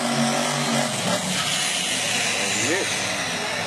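A car engine running, under a steady wash of noise, with voices mixed in.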